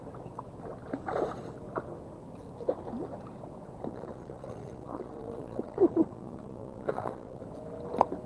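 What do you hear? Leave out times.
Scattered small clicks and knocks over steady background noise.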